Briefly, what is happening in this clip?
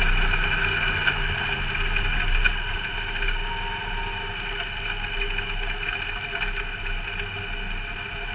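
Race car engine heard from inside the car, running hard with its pitch rising and falling.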